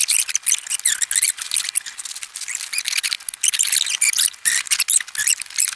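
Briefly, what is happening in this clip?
Dry crackling and rustling of ginger rhizomes being packed by hand into woven sacks. The sound is thin and irregular.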